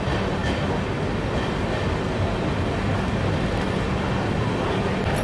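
Passenger train coach running on the rails, heard from its open doorway: a steady rumble of wheels on track, with a sharp knock about half a second in and a louder rattling burst near the end.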